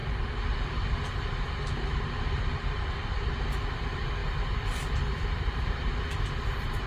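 A steady low rumble of background noise, with a few faint ticks and rustles as trading cards are slid into plastic sleeves and holders.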